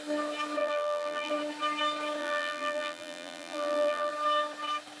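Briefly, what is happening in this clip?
CNC router spindle whining steadily at one pitch as its bit carves a relief pattern in wood.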